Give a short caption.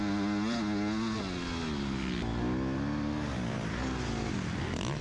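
Motocross bike engine heard from the rider's helmet camera, repeatedly revving up and dropping back as it is ridden around the dirt track, with rushing wind noise.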